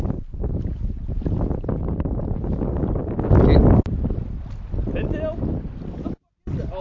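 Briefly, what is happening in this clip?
Wind buffeting the microphone over choppy sea water around a low layout boat.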